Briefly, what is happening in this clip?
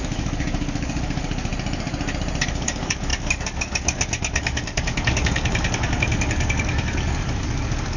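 A small river boat's engine running steadily, with stretches of rapid, even knocking pulses.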